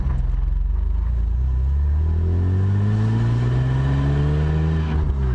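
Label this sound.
car engine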